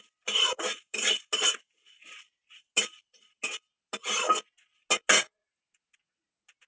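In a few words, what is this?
spatula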